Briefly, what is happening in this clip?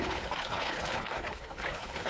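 Fabric cover holding an inflatable mattress rustling and crinkling as it is unfolded and spread across a plywood bed platform.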